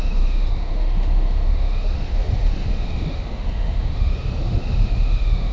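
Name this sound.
electric reel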